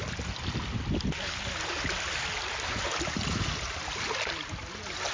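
Wind buffeting a phone microphone: an irregular low rumble.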